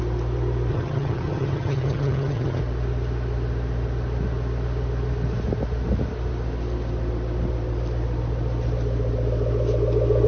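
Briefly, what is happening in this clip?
2010 Shelby GT500's stock supercharged 5.4-litre V8 idling steadily after a cold start. It is heard first from inside the cabin.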